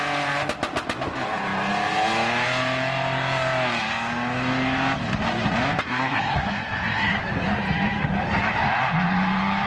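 A drifting SUV's engine revving hard, its pitch swinging up and down, over the hiss and squeal of tyres skidding sideways. A quick run of sharp cracks comes about a second in, and another about six seconds in.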